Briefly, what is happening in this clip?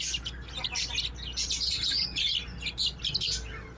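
Aseel chicks peeping, many short high chirps over and over while they are held in the hand and moved into a cage.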